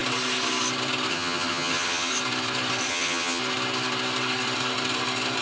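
Bench grinder running with a steady motor hum while a carabao horn slingshot frame is ground against its wheel. The grinding hiss turns sharper in three short spells in the first few seconds.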